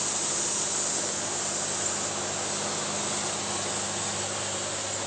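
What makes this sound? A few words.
aircraft engine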